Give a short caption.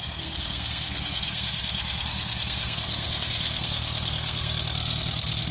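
The twin piston engines and propellers of a Piper PA-30 Twin Comanche running at low taxi power, a steady drone that grows louder as the aircraft draws close and passes.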